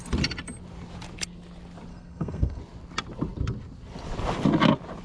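Handling noises on a fishing kayak: scattered knocks, clicks and light rattles, with a louder muffled burst about four and a half seconds in.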